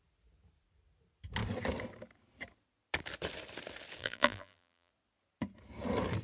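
Camera handling noise at close range: three short bursts of rustling, with sharp clicks and knocks.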